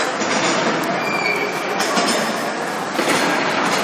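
Ice hockey rink ambience: a steady wash of noise from skates on the ice and indistinct voices around the rink.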